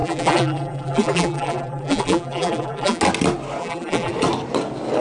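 Tech Deck fingerboard clattering on a wooden table and ramp: irregular sharp clacks and knocks, two or three a second, as the little board is popped, flipped and landed.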